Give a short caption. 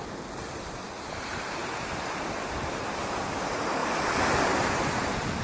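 Small waves breaking and washing up a sand-and-shingle beach.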